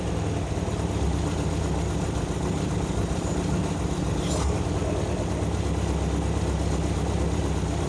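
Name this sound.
car engine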